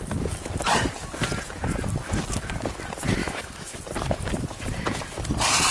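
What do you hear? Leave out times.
Horses moving about on grass close by.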